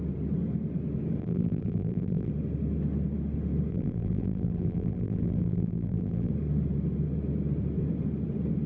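Cabin noise inside an Embraer EMB-120 Brasilia on descent: the steady low drone of its twin turboprop engines and propellers.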